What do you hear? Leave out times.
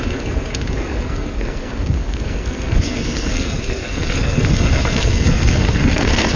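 Wind rushing over the microphone, tyres rolling on dirt singletrack, and frequent rattles and clacks from a Santa Cruz Nomad full-suspension mountain bike on rough ground.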